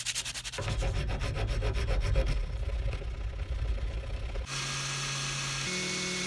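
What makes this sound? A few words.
sanding and drill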